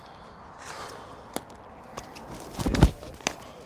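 A baseball pitch thrown off a dirt bullpen mound, heard on the pitcher's body-worn microphone: a few sharp clicks, then a loud low thud with rustling about three seconds in as he strides and throws.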